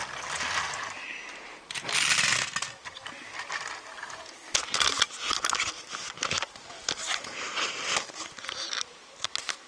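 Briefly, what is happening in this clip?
LEGO toy vehicles pushed by hand across a parquet wooden floor.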